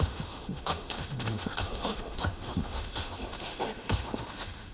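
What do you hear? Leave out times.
Two dogs play-fighting and scuffling in dry leaves and twigs.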